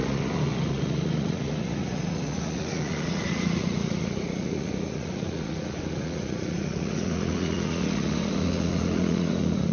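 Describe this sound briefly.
Small motorcycle engines running and revving through ankle-deep floodwater, with water splashing and churning around the wheels.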